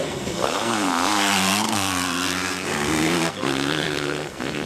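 Motocross bike engines revving hard, the pitch rising and falling as the throttle is worked. The engine note drops off sharply about three and a half seconds in, then picks up again.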